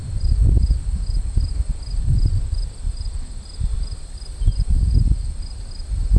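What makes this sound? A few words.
insect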